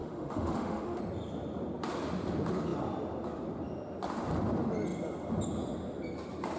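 Badminton rally: racket strings striking the shuttlecock in about six sharp cracks a second or two apart, with short high squeaks of shoes on the court mat between them, in an echoing indoor hall.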